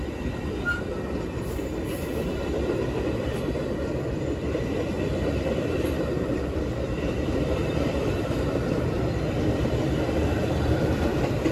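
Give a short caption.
Metra push-pull commuter train of stainless-steel bilevel cars passing close by.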